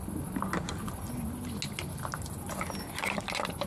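Cooked mussel shells clicking and clattering against each other and the plate as they are spooned out with a serving spoon: a few scattered clicks, then a quick cluster about three seconds in.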